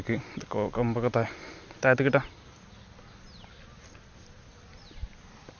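A man's voice for the first couple of seconds, then a faint outdoor background of insects with a few short high chirps.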